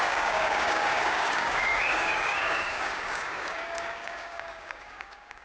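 Audience applauding, fading out steadily, with only a few scattered claps left near the end.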